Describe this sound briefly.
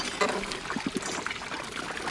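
Doner meat stack sizzling and crackling on a spit over the grill fire.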